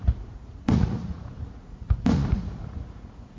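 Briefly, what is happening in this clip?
Aerial firework shells bursting. A few lighter thumps come first.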